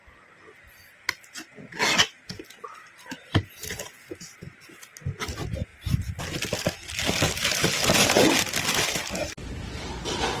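Plastic wrap around a boxed replacement air purifier filter crinkling and tearing as it is handled, after a few knocks from the cardboard box. The crinkling is loudest in the middle and settles to a steadier, quieter rustle near the end.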